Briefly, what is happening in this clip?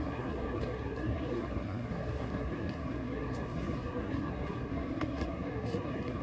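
A steady mechanical hum with several constant tones, like a running machine or ventilation, with a few faint light ticks now and then.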